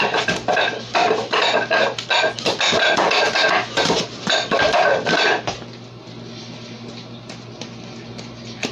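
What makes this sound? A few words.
wooden dummy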